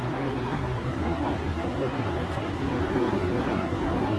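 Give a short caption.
Steady low rumble with a constant hum from a distant vehicle engine.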